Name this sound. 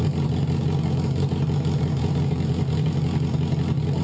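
motorcycle engine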